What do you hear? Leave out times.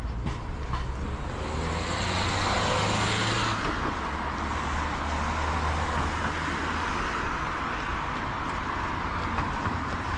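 City street traffic: motor vehicles running and passing with a steady low engine rumble.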